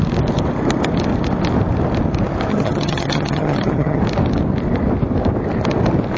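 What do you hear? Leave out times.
Steady wind rush over an action camera's microphone while riding a bicycle along an asphalt road, with low tyre and road rumble and frequent small clicks and rattles.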